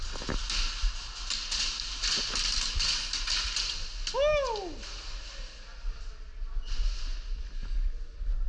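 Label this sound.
airsoft gun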